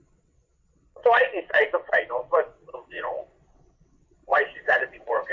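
Speech only: a voice talking in two stretches with a pause of about a second between them, thin and band-limited as a caller's voice over a phone line.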